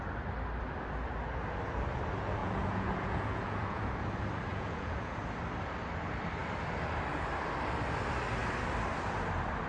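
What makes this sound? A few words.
traffic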